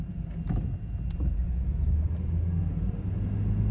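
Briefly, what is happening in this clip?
Low, uneven rumble of motor vehicles running close by, with a few short clicks and knocks.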